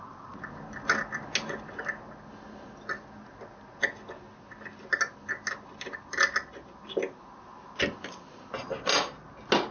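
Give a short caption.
Small metal hand tool clicking and tapping against a steel safe door and dial ring: irregular light clicks.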